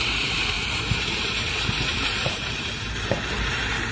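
Lit fuse of a 'Bad Dog' novelty firework hissing steadily, with a few faint crackles, until the hiss drops away near the end.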